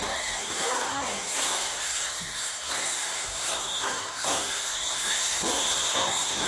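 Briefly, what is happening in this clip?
Several small Dromida electric RC race cars running laps together, their motors giving a high, steady whine, with people's voices talking over it.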